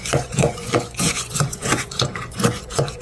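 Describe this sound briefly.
Wooden spoon stirring crunchy granola into yogurt in a glass cup.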